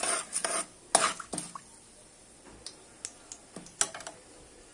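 Steel spoon stirring and scraping through tempering spices and dal frying in hot oil in a kadai, with a light sizzle. The scraping stops after about a second and a half, leaving a few scattered clicks of the spoon against the pan.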